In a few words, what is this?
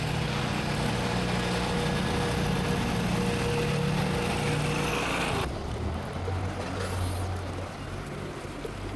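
motorcycle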